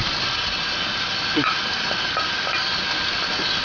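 Kitchen faucet running, its water splashing onto drained macaroni noodles in a plastic colander in a stainless steel sink. A few light knocks come as a spoon scrapes the last noodles out of the pot.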